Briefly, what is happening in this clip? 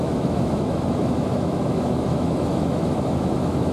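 Steady cabin noise of a jet airliner climbing after takeoff: engine and airflow noise, even and unbroken, heard from inside the passenger cabin.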